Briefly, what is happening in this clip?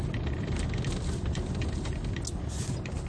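Car driving slowly over an old cobbled stone road, heard from inside the cabin: a steady low rumble of engine and tyres, with small rattles and knocks from the uneven stones.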